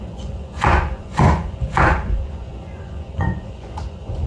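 Knife chopping carrots on a wooden cutting board: three sharp chops about half a second apart, starting about a second in, then one softer knock later.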